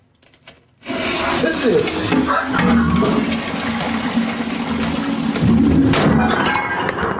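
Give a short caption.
Toilet flushing.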